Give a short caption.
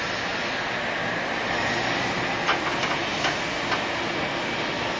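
Heavy machinery running steadily, with scattered metallic clanks and a faint high squeal that rises and falls.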